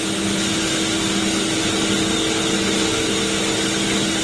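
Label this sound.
injection molding machine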